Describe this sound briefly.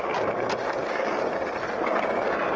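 Skateboard wheels rolling steadily over rough concrete, a continuous grinding rumble with a few small clicks.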